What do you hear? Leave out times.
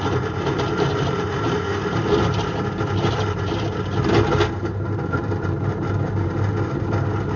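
Bench drill press running, a freshly sharpened twist drill boring into a steel plate.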